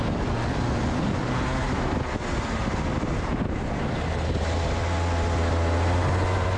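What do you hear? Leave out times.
Two-stroke kart engine running hard on track, its pitch climbing and dropping again and again as the kart accelerates out of corners and lifts into them.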